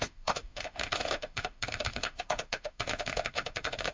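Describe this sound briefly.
Computer keyboard typing: a rapid, continuous stream of keystroke clicks with a few brief pauses.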